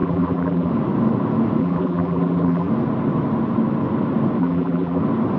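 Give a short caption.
Steady road and tyre noise with a low drone, heard inside a BMW M2 Competition's cabin at a steady 70 mph with the radio off, the doors lined with Soundskins damping mats.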